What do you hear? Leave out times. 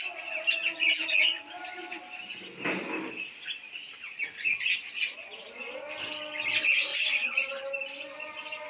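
A flock of caged budgerigars chirping and chattering.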